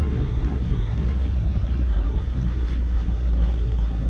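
Cockpit noise of a Boeing 787-8 on its landing rollout: a steady low rumble as the airliner rolls down the runway, slowing from high speed.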